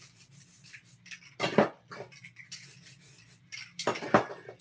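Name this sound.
spray can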